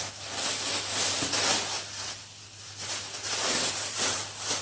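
Thin plastic bag rustling and crinkling as hands rummage through it and pull clothes out, coming and going in uneven waves.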